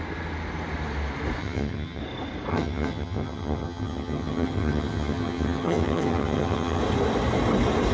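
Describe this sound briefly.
JR Hokkaido KiHa 40 diesel railcar passing, its engine running and its wheels clacking over the rail joints.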